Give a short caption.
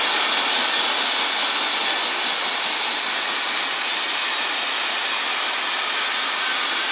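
Freight train of flat wagons rolling past at speed: a steady rushing noise of wheels on rail that eases slightly as the train goes by.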